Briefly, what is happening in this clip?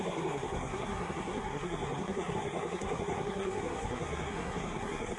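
Steady mechanical drone of running machinery at a water treatment plant: an even, fast-pulsing hum with a constant pitch, like a pump or motor running continuously.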